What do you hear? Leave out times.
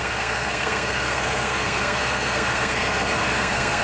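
Ford Transit van's diesel engine running at idle, cold, having just caught after a hard start with cranking trouble.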